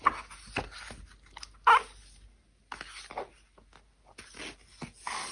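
Hardcover picture book handled on a wooden table: faint rustles and rubs with a few light knocks as it is closed and turned over.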